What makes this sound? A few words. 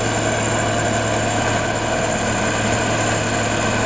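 diesel engine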